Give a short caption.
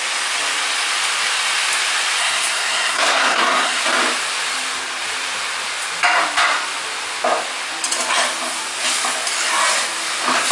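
Saag greens sizzling as they are tipped into hot ghee in a kadai.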